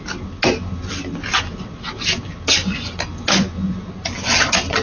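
Oracle cards being shuffled and handled on a table: a string of sharp card snaps and flicks, then a longer rustle of cards about four seconds in.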